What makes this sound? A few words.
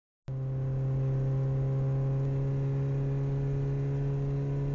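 car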